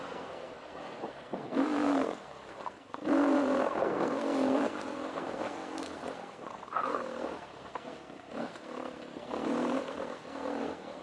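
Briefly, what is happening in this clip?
2013 KTM 350 EXC's single-cylinder four-stroke engine revving up and falling back again and again as the throttle is worked on a dirt trail, with rattling from the bike over rough ground.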